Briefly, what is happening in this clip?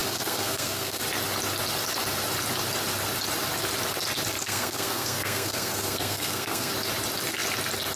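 Samosas deep-frying in hot oil in a frying pan: a steady bubbling sizzle, with a few sharp clicks as a plastic slotted spoon moves them.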